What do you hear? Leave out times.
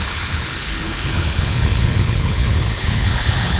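Improvised noise performance: a drifting, hissing noise texture.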